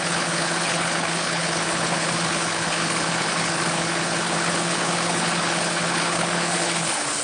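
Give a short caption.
Nuffield tractor engine running steadily as it tows a Dronningborg D600 trailed combine harvester through wheat.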